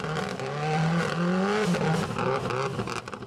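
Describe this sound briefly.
Subaru Impreza rally car's turbocharged flat-four engine revving hard, its pitch climbing and dropping several times as it shifts through the gears, over the hiss of tyres on loose dirt.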